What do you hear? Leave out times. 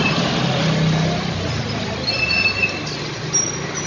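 Outdoor street ambience.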